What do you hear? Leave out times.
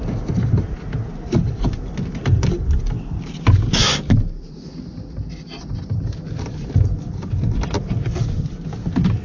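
Plastic dashboard trim and wiring being handled and pressed back into place: scattered clicks, knocks and rustles.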